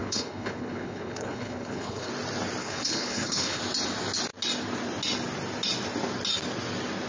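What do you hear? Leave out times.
Puris deep-frying in hot oil in an iron karahi with a steady sizzle, while a metal slotted spatula taps and scrapes against the wok.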